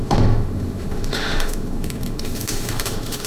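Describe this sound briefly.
Clear plastic shrink-wrap on a small cardboard knife box being slit with a folding knife's blade and peeled off by hand, crinkling and tearing.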